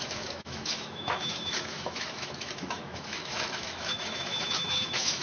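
Thin plastic sheets crinkling and rustling as hands smooth them and a wooden rolling pin is rolled back and forth over them, flattening the date mixture underneath. The crackle comes in irregular bursts.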